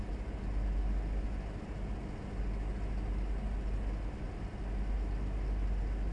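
Steady low rumble and hiss of commercial-kitchen background noise, the kind made by a gas burner and extraction running, with no distinct sizzle from the ghee melting in the pan.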